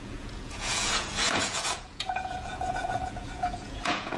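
Cookware knocking on a glass-top stove: two sharp clacks about two and a half seconds apart, the second the louder. A brief hiss comes just before the first, and a faint steady whine sits between them.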